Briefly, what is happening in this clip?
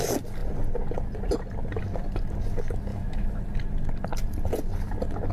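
Close-miked eating sounds: wet chewing and slurping on sauced meat held in the hands.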